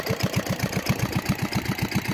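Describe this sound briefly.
Royal Enfield Bullet single-cylinder engine running steadily at constant speed with an even, rapid beat, belt-driving a pump that lifts water from a well.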